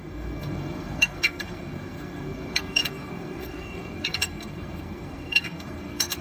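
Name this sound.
wrench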